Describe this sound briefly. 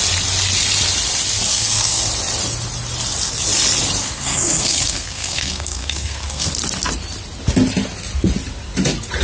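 Water sprinkled in fine streams onto the soil of a freshly sown seed bed, a steady splashing hiss.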